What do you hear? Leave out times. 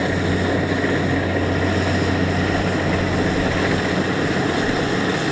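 Kubota DC-70 Plus combine harvester running steadily as it works through standing rice.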